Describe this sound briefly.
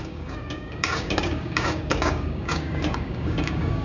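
A metal spoon stirring a thick masala in a metal kadhai.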